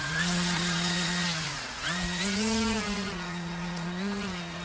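E-flite Carbon-Z Cessna RC plane's electric motor and propeller as it taxis on grass: a buzzing whine whose pitch steps up and down with the throttle. It drops low just before two seconds in, then climbs again.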